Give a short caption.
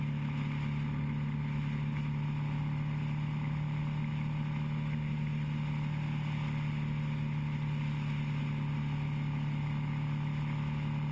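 Motorcycle engine running steadily at cruising speed, heard from a camera mounted on the bike, with wind and road noise over it. The engine note holds nearly the same pitch throughout.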